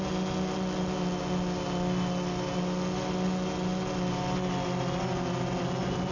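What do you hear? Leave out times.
Quadcopter drone's motors and propellers buzzing steadily, with a slightly wavering pitch.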